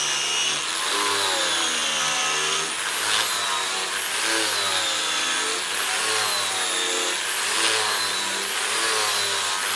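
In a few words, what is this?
angle grinder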